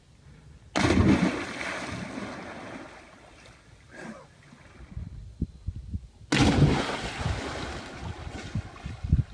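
A person jumping from a sandstone ledge into a river, twice: each plunge hits the water with a sudden loud splash, followed by a wash of falling water that fades over a couple of seconds. The splashes come about five and a half seconds apart.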